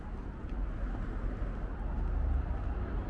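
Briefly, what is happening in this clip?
Street traffic.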